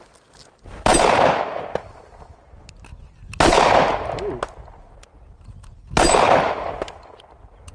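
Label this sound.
pistol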